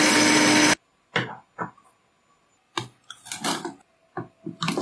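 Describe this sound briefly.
Small screwdriver part spinning in a motor-driven chuck and being polished with an abrasive pad.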